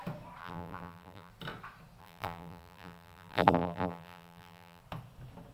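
A series of light knocks and bumps, with one louder thud about three and a half seconds in.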